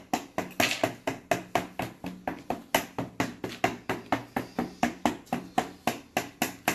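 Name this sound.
knocking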